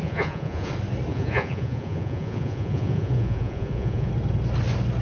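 Steady rumble of a city bus's engine and road noise heard from inside the passenger cabin, growing slightly heavier after about three seconds. Two brief higher-pitched noises cut in about half a second and one and a half seconds in.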